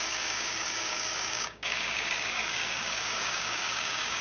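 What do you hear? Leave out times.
Battery-powered wrench with a 9/16 socket running a nut on the front suspension.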